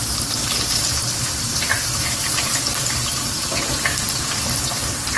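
Ivy gourds frying in hot oil in a pan: a steady sizzle with fine crackling ticks.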